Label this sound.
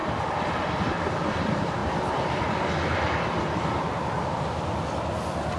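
traffic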